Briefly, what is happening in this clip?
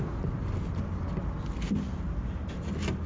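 Light wooden knocks and clicks as a carpet-faced plywood door panel is set into and slid along a plastic U-shaped track on a plywood cabinet.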